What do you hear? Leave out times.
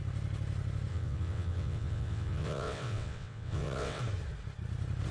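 A low steady hum.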